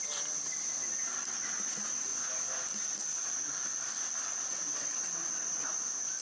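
Forest insects, such as crickets or cicadas, keeping up a steady high-pitched drone on one unchanging pitch, with a few faint ticks over the top.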